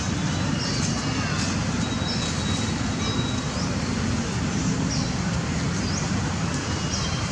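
Steady low rumble of distant road traffic, with short high bird chirps repeating about once a second.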